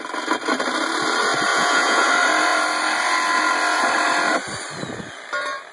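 Reciprocating saw running at full speed as its blade cuts through the end of a Jeep Wrangler's bumper. The saw goes quieter about three-quarters of the way through as the cut nears its end.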